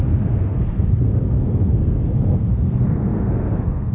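Wind buffeting the microphone over the steady rush of a Gheenoe LowTide 25 microskiff running at speed under outboard power, with a sharp knock right at the end.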